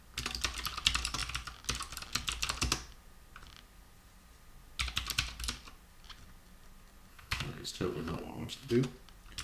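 Typing on a computer keyboard in quick bursts of key clicks, with a pause of about two seconds partway through.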